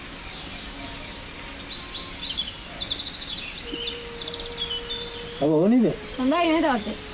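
Outdoor ambience: a steady high insect drone, with birds chirping and trilling in the middle. Near the end a person's voice makes a brief wavering sound.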